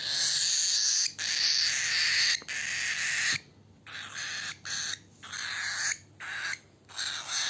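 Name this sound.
cockatiel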